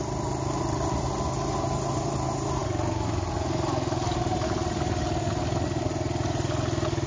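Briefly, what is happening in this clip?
ATV engine running under way.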